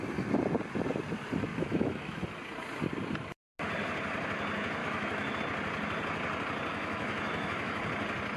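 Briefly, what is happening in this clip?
Fire trucks' diesel engines running, a steady dense rumble.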